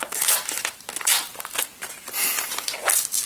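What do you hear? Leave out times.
Thick wrapping of duct tape over cardboard being cut and pulled open with a knife: irregular crinkling and ripping strokes.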